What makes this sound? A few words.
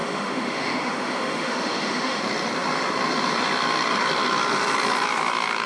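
UTV engine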